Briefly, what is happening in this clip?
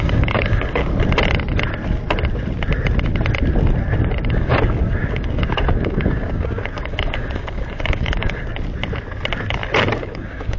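Wind buffeting the camera's microphone as a steady low rumble, with frequent knocks and rustles from the handheld camera being moved.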